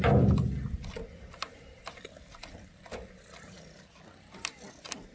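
Fuel bulb on a new Stihl MS 500i chainsaw being pumped by thumb, a faint click about twice a second, priming a dry fuel system for the saw's first start. A louder thump comes just after the start.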